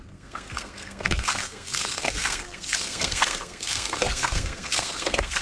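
Repeated, irregular splashing and sloshing of shallow muddy water, starting about half a second in, as hands churn and scoop the water of a half-drained tidal pool while feeling for fish.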